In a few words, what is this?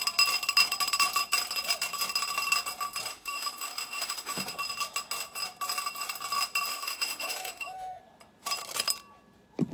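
markers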